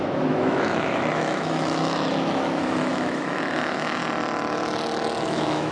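Ford Crown Victoria stock cars' V8 engines running at racing speed on a dirt oval: a steady engine drone that rises a little in pitch in the second half.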